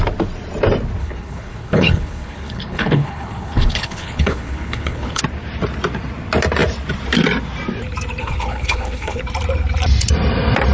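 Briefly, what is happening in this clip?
Camping gear being handled at the back of a car: a string of knocks, clicks and clatters as items are moved.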